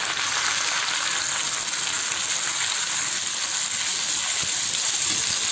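Chopped onions, shallots, garlic, ginger and freshly added tomato sizzling in hot oil in a kadai, a steady hiss, while a steel spoon stirs them as they sauté.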